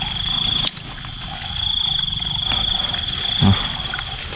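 Night chorus of insects and frogs: a steady high insect trill over a low, rapid croaking chorus. A sharp click about a second in and a short low thump near the end.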